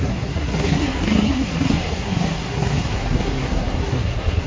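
City street traffic noise: motor vehicles running by with a steady low rumble.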